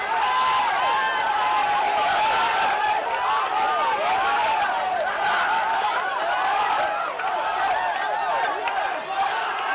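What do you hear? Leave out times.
A large crowd, many voices calling out at once and overlapping, loud and continuous.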